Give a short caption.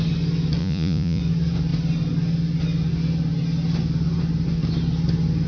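A steady low mechanical hum that does not change in pitch or level, with faint scattered high ticks over it.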